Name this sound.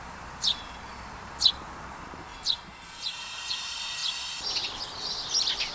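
songbirds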